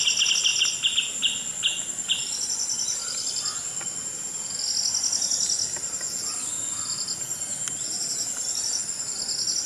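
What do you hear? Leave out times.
Insects calling in forest.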